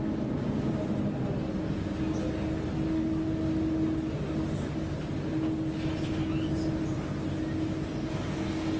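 A ferry's engines and shipboard machinery running: a steady low drone with a constant humming tone that swells and eases slightly.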